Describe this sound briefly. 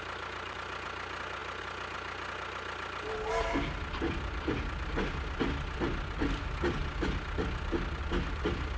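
Tractor engine running steadily.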